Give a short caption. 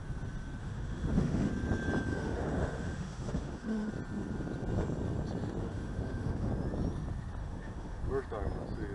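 Electric motor and propeller of an E-flite P-51 Mustang ASX radio-controlled model plane whining thinly in flight at a distance, the pitch sliding slightly as it passes.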